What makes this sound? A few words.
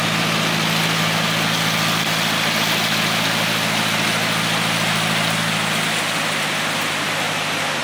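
boat engine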